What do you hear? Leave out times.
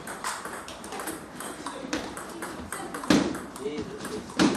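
Table tennis ball being hit back and forth in a rally: a quick, irregular run of sharp clicks from the ball striking bats and table.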